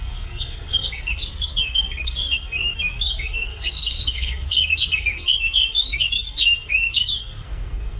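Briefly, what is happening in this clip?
A songbird singing in long phrases of rapid high notes, three bouts with pauses between them, over a steady low rumble.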